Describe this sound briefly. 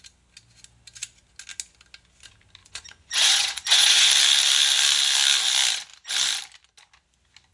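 Hand ratchet and socket clicking in short strokes while tightening the hose clamp on a replacement fuel pump.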